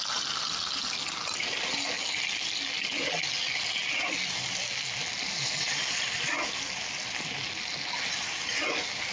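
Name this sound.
frying food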